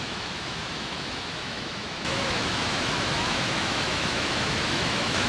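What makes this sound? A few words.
waterfall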